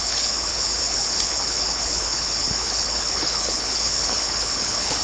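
A steady, high-pitched chorus of insects trilling without a break.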